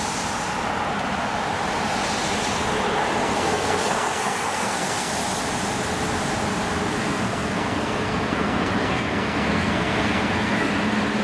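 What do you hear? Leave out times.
Class 181 electric freight locomotive hauling a train of tank wagons, with wheels rumbling on the rails.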